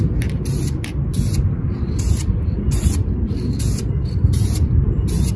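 Aerosol spray-paint can hissing in short bursts, about two a second, as yellow caliper paint goes on in a light first coat, over a steady low rumble.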